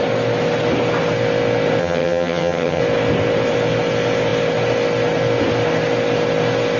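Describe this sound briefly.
Steady machine drone with a constant hum over a hiss, unchanging throughout.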